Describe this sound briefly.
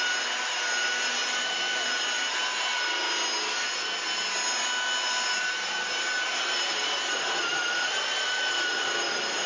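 Electric rotary polisher with a white buffing pad running steadily against a truck's painted panel, working polishing compound into the paint.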